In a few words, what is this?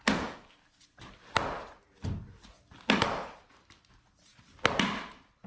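sledgehammer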